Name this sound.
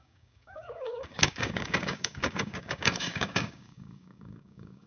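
cat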